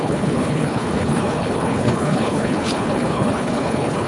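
Steady outdoor background noise with a low rumble, and one faint click about three seconds in.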